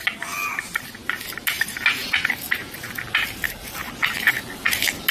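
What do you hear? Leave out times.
Metal spoon stirring and scooping thick, freshly finished cornflour-and-toothpaste slime in a glass bowl.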